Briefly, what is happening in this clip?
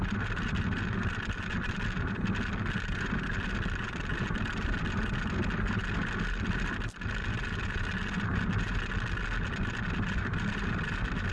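Steady rushing noise of a wooden toboggan sliding fast down a snowy track: its runners on the snow and wind on the sled-mounted microphone.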